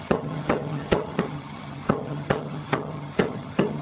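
Heavy meat cleaver chopping beef on a wooden block: about nine sharp, solid chops at a steady pace of roughly two a second.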